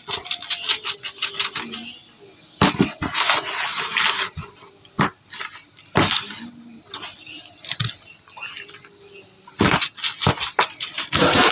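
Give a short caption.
Raw fish being salted by hand in a plastic basin: irregular clicks and knocks of fish and hands against the basin, with rustling bursts of salt and a plastic bag.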